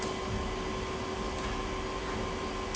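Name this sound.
room hum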